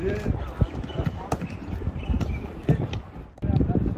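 Men's voices talking with footsteps and scattered sharp knocks. About three and a half seconds in, the sound cuts to a different, more open noise.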